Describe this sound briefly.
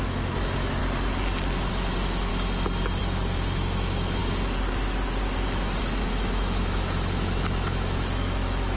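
Diesel engine idling steadily close by, a deep, even drone.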